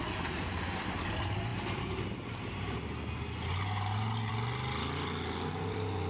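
Engine of a lifted pickup truck running as the truck drives into shallow river water. The engine revs up about two and a half to three and a half seconds in and holds the higher note.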